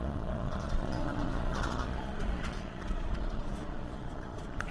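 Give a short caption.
Mercedes-Benz Citaro city bus's diesel engine idling steadily while the bus stands at a stop, heard close behind the rear engine compartment.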